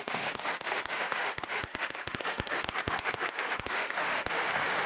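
Audience applauding, with sharper, louder claps close to the microphone standing out over the crowd for about the first four and a half seconds.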